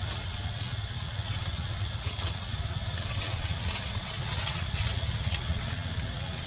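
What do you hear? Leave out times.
Steady outdoor background noise: a low rumble under a thin, steady high whine.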